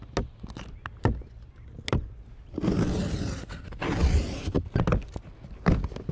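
Cardboard shipping box and packaging being opened and handled during the unboxing of a folding e-bike. A series of sharp knocks and clicks, with two longer scraping, rustling sweeps in the middle.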